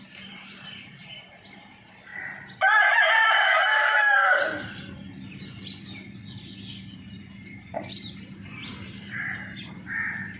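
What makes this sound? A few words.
rooster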